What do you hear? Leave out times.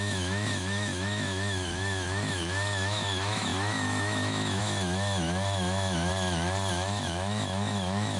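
CHING YEE CY80 mini cultivator's small engine running under load while its rotary tines till and weed hard fallow soil, the engine speed wavering up and down as the blades bite.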